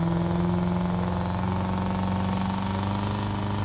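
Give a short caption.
Diesel pickup engine under full load pulling a weight-transfer sled.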